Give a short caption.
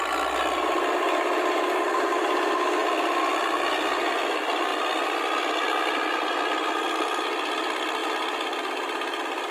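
Massey Ferguson tractor's engine running steadily under load, its pitch drifting up and down, with the rattle and clank of its steel track wheels and rear rotary tiller working through wet paddy mud.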